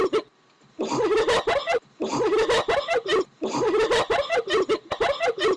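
Hard laughter in four loud bursts with short gaps between them, the last trailing off near the end.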